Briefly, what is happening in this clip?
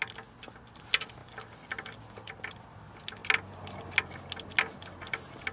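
Irregular light clicks and clinks of a socket extension and small metal parts being handled at an engine's spark plug well.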